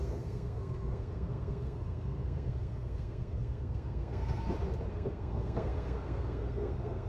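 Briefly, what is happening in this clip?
A CPTM Line 8 electric commuter train running, heard from inside the carriage: a steady low rumble of wheels on rail, with faint whines that slide in pitch.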